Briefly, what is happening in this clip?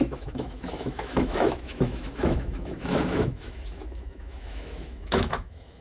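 Plastic housing of a Milwaukee M18 cordless wet/dry vacuum being handled and fitted back together: repeated clicks, knocks and rattles of plastic parts.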